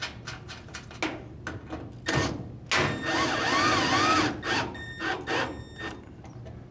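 Light clicks, then a drill driver runs for about a second and a half, its motor whine rising and falling, as it drives a screw into the dryer's sheet-metal panel.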